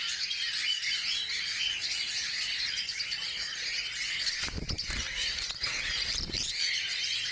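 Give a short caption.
A flock of caged lovebirds chattering and squawking nonstop, a dense high-pitched chorus of chirps.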